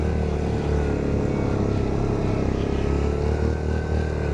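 Yamaha Grizzly 700 ATV's single-cylinder four-stroke engine running steadily as the quad rides along a dirt forest trail, its pitch wavering a little and rising slightly near the end.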